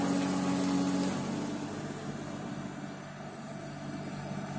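Excavator with a skeleton screening bucket running steadily, its engine and hydraulics giving a low steady hum. Rattling of loose rock in and through the bucket is loud at first and dies away over the first second or two.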